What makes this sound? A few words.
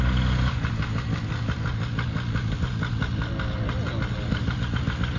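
paramotor engine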